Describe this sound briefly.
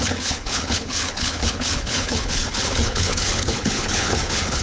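Electric vegetable shredder grinding cabbage heads into shreds for sauerkraut.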